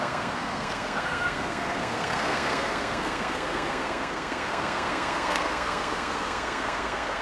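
Road traffic passing, a steady wash of tyre and engine noise with no single engine standing out.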